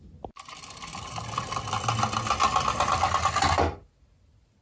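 Small plastic toy ambulance rolling down a wooden ramp: a fast clicking clatter of its wheels that grows louder and quicker as it speeds up, then stops abruptly about four seconds in.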